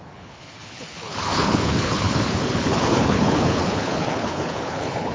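A wave of surf rushing up a pebble beach: quieter at first, it surges in about a second in, stays strong for a couple of seconds, then slowly ebbs away.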